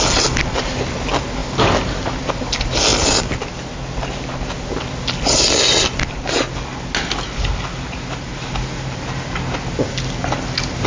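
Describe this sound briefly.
Banquet noodles in broth being slurped from a bowl in several bursts.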